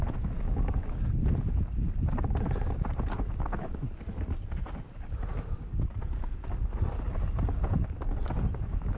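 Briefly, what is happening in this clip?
Mountain bike riding fast down rough singletrack, heard from a camera on the ride. A steady low rumble runs under it, broken by irregular clattering knocks and rattles as the bike goes over roots and rocks.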